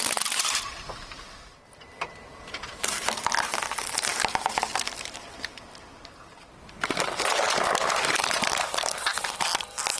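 A car tyre rolling slowly over objects on asphalt and crushing them with crackling and crunching. A plastic toy cow cracks apart under the tyre at the start, softer crunching follows, and the longest, loudest stretch of crackling comes in the second half.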